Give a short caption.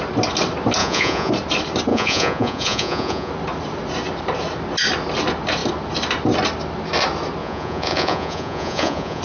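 Irregular clicks, taps and light knocks of hand work on the front end of a Jeep Wrangler TJ, with metal parts and bolts handled while the grille is refitted.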